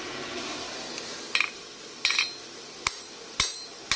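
Blacksmith working hot iron: four separate metallic strikes in the second half, about half a second to a second apart, the first two ringing briefly, as tongs and hammer meet iron and the anvil.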